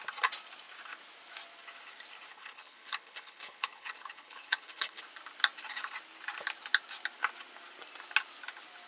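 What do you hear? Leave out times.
Small screws and a black metal rigging bracket clinking and rattling as they are handled and fitted against a speaker cabinet, in scattered clusters of clicks.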